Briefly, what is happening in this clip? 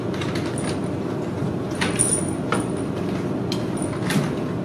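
Light taps, clicks and small rattles as a kitten clambers over a plastic toy car.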